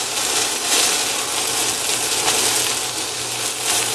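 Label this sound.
frying food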